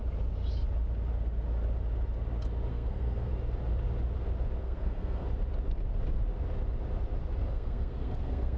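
Steady low rumble of a car's engine and tyres, heard from inside the cabin while it drives slowly along a street.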